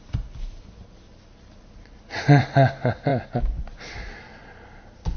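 A man's voice in a few short unworded syllables about halfway through, then a breathy exhale, over light clicks and taps of trading cards being flipped and set down on a stack.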